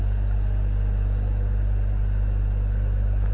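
Steady low electrical hum in the recording with no speech, and a brief soft hiss near the end.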